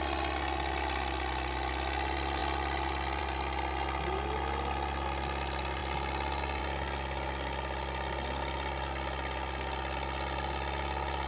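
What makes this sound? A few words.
tractor engine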